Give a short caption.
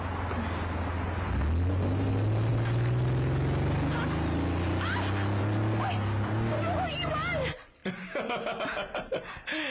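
Steady road traffic noise with a low hum.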